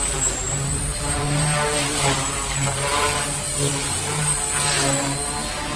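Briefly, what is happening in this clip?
Align T-Rex 300X electric RC helicopter in flight, doing manoeuvres: a steady high motor whine over the buzz of the spinning rotor blades. The sound swells and fades.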